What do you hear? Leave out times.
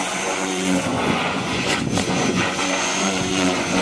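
Align T-Rex 500X electric RC helicopter in flight: a steady whine of its motor and rotor blades, made of several tones whose pitch drifts up and down.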